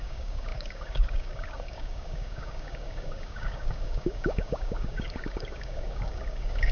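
Water gurgling and bubbling over a low rumble, with a short run of quick rising bubble sounds about halfway through and a few faint clicks.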